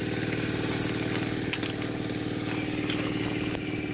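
Diesel engine of a water pump running steadily at one speed, pumping water out to drain a fishing pond, with a few light clicks over it.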